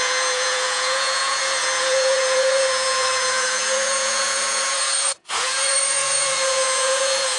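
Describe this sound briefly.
A compact trim router runs steadily while cutting a hinge groove in walnut.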